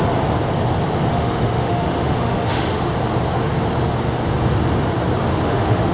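Steady low background rumble with a short, sharp hiss about two and a half seconds in.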